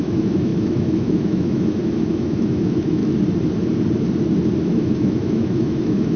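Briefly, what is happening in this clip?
Steady jet engine and airflow noise inside the cabin of a Boeing 737-800 climbing after takeoff: an even, unbroken low rumble with a hiss above it.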